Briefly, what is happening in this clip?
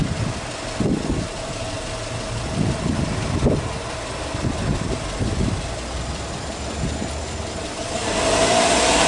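Subaru Legacy Touring Wagon 2.5GT's turbocharged EJ25 flat-four idling with the bonnet open.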